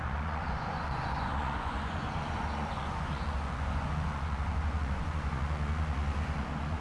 Portland, Dorset, UK - Old Hill footpath
South West England, England, United Kingdom, 28 April 2013